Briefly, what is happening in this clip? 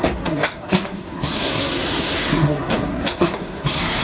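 Industrial robot arm with a Tucker stud welding head running.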